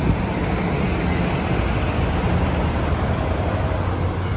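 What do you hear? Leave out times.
Semi-truck's diesel engine idling, a steady low hum with a noisy rush over it.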